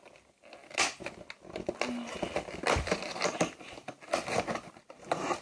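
Monster High doll box being handled and crinkled: irregular rustling with sharp crackles and clicks, the loudest about half a second in and again about two and a half seconds in.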